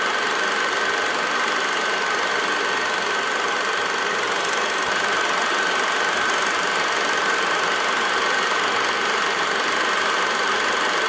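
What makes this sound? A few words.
film projector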